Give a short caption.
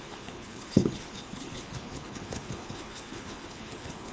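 Dry-brushing a small model building by hand.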